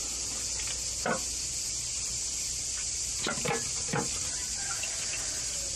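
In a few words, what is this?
rooster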